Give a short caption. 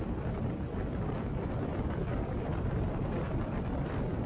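Steady rush of wind over a helmet-mounted action camera at riding speed, with a Harley-Davidson Sportster 883's air-cooled V-twin engine running underneath. The noise stays even throughout, heaviest in the low end.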